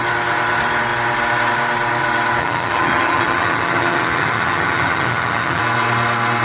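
Key-cutting machine running steadily, its cutter milling the cuts into the blade of a new Toyota key.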